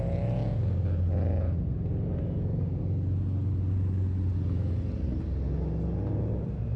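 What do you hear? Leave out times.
Several car engines running as cars roll slowly past.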